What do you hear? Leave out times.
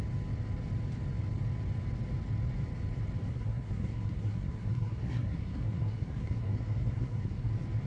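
Steady loud rumble of a jet airliner's engines and airflow heard inside the passenger cabin.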